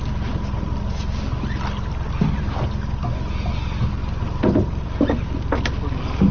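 A boat's engine running steadily with a low hum. A few short knocks and clatters sound over it, the loudest about four and a half seconds in.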